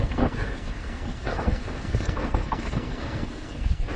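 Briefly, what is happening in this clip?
Mountain bike tyres rumbling down a packed-dirt trail.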